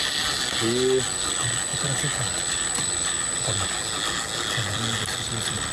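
Electric motor and geared transmission of an RC4WD Trail Finder 2 scale crawler whining steadily as it crawls over rock, with a couple of sharp clicks.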